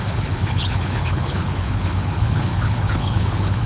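Outdoor background sound: a steady low rumble under a thin, steady high-pitched drone, with a few faint soft clicks.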